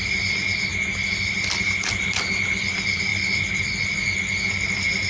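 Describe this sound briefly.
Steady chorus of insects, probably crickets.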